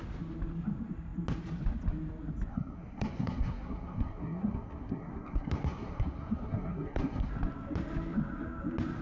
Fireworks: July 4th 2012, Eleanor Tinsley Park, Houston Texas - Fireworks: July 4th 2012 @ Eleanor Tinsley
Excerpt from Houston's Fourth of July spectacle. Recorded from a very sparsely populated vantage point. Bombs bursting in air, etc. Pretty much just us hooting and hollering, helicopters, distant soundsystem blaring top 40 tunez.
Church Audio CA-14 omnis mounted to glasses > Tascam DR100 MK-2
TX, USA, 4 July 2012